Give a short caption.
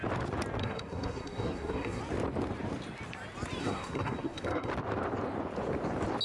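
Indistinct voices of players and spectators calling out.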